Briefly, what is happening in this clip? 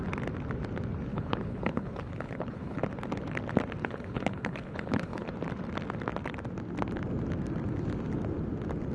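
Heavy rain falling, with many sharp drops ticking on nearby surfaces over a steady low rushing background.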